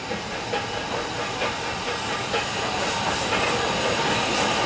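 Ffestiniog Double Fairlie steam locomotive moving slowly: steady steam hiss with an occasional light click, getting gradually louder as it comes nearer.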